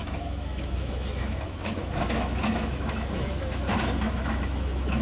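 Volvo tracked excavator's diesel engine running steadily as it digs, a heavy low rumble, with a crowd of onlookers talking over it.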